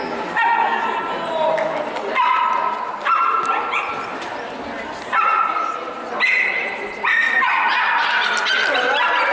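Miniature schnauzer barking in repeated high-pitched yaps, about one a second, while running an agility course.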